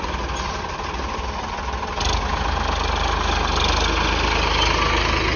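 Tractor engines running with a deep rumble, growing louder about two seconds in and louder again near the end as the tractors work to pull a loaded trolley out of wet, soft ground.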